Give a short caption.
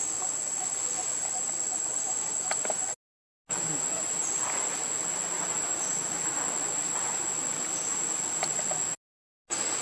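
Insects droning outdoors: one steady high-pitched whine over a hiss, with a few faint ticks.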